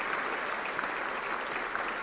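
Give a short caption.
Audience applause in a concert hall.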